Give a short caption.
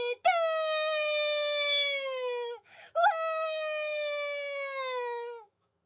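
A voice wailing in mock crying.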